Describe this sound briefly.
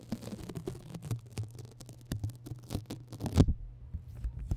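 Adhesive tape worked on a foam-covered microphone up close.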